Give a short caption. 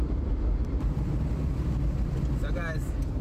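Steady road and engine noise inside a car cruising at highway speed: a loud, low rumble with no breaks. Faint voices come and go over it.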